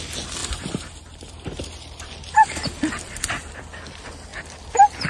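Podenco Andaluz hunting dog giving short high yelps, loudest about two seconds in and again near the end, amid the crackle of dry grass and brush being pushed through.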